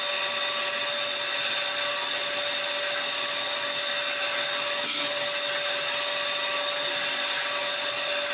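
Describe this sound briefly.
Birds chirping in short bursts.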